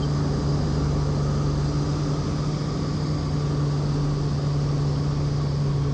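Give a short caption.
The twin engines of a de Havilland Dragon Rapide biplane, heard from inside the passenger cabin as a steady drone. Its pitch sinks slowly as the aircraft lands and rolls along the runway.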